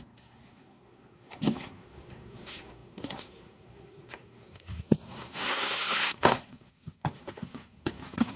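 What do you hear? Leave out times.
Cardboard box and packing being handled and torn open: irregular rustling, scraping and tearing with sharp knocks of cardboard, in uneven bursts.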